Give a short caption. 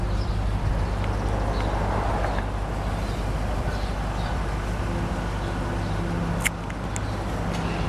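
2004 Land Rover Discovery's V8 engine idling steadily, with a few short clicks along the way.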